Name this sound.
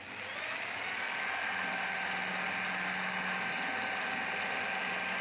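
jigsaw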